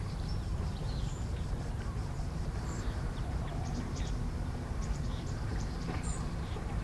Paxi, Greece - Dawn above Lakkos Beach, Paxos, Greece
Recording from villa above Lakkos Beach on Paxos Island, Greece. Made on 22nd June 2016 possibly around 6am in the morning. Bird sounds include Green Finch and other unidentified birds.